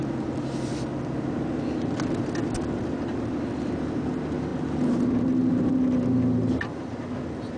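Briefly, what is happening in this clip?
Truck engine running steadily while driving, with road noise and a few light rattles.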